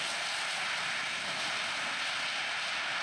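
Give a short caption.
Boeing 737-800 jet engines roaring on the runway.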